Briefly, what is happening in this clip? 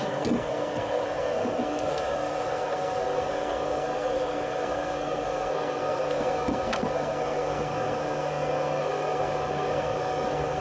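Cooling fan of a 500-watt pure sine wave inverter running steadily under load: a constant whirring noise with a steady hum through it. A few light clicks and knocks come over it.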